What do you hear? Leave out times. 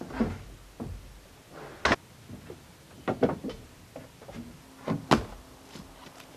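A series of irregular knocks and bangs, about ten in all.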